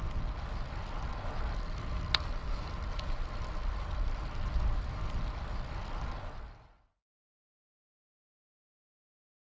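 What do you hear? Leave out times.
Wind and road noise on the microphone of a camera on a bicycle riding along a tarmac road: a steady low rumble with a faint steady hum and a few sharp clicks.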